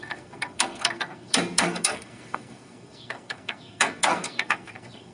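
Hammer blows on a steel punch held against a control arm bolt head, metal on metal with a brief ring, driving the bolt into its mount. The strikes come in short clusters of two to four with pauses between.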